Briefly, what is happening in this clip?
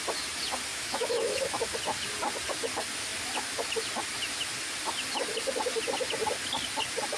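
Chickens clucking in runs of short, quickly repeated low notes, with faint high chirps above them.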